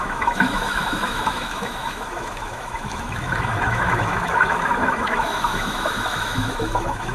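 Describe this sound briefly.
A scuba diver breathing through a regulator underwater, heard through the camera housing.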